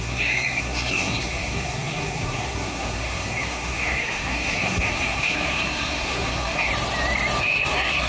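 Small birds chirping in short calls that bend up and down in pitch, a few near the start and a cluster near the end, over faint low rumble. Near the end the rumble of a distant approaching train begins to build.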